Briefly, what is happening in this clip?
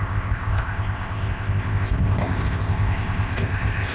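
A few light metal clicks as the valve cover is lifted off a Honda GX engine's cylinder head, over a low steady rumble.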